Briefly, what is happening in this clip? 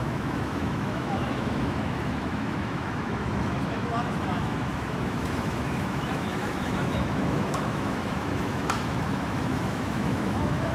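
Steady outdoor rumble with faint, distant voices of canoe polo players calling out on the water, and a few short sharp knocks.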